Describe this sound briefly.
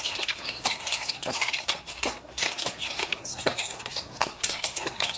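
Chain nunchaku being twirled and swung: a dense, irregular clatter of chain rattles and clicks with swishes, over a steady low hum.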